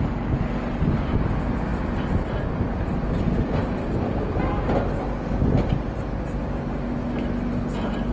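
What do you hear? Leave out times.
A 1953-built Blackpool Coronation electric tram running past close by on street track.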